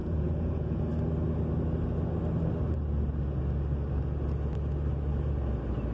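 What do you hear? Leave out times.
Car driving at a steady speed, heard from inside the cabin: a steady low engine hum with road noise.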